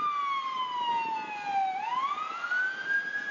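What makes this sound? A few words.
siren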